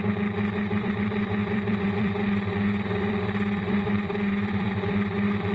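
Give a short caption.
DJI Flame Wheel F450 quadcopter's four brushless motors and 8-inch propellers humming steadily, heard from the GoPro mounted on the frame, with brief small shifts in pitch as the motors adjust their speed.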